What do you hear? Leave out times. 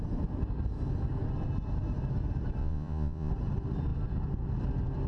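Baja powerboat's engine running steadily as the boat cruises, a continuous low rumble.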